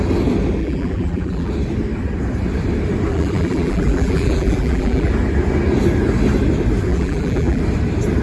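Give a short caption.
Freight train cars rolling past close by: a continuous loud rumble, with the wheels clacking over the rail joints.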